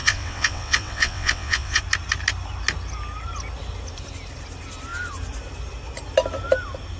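A run of about ten sharp clicks, coming closer together, then one more click with a short buzz near the end. Faint short whistles that rise and fall come a few times, over a steady low rumble.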